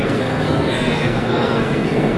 basel, dreispitz, shift festival, ausstellungshalle
soundmap international
social ambiences/ listen to the people - in & outdoor nearfield recordings